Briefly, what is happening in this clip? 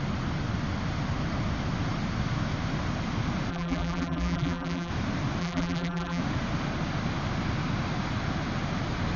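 Steady rush of ocean surf breaking on a sandy beach, with a heavy wind rumble on the microphone.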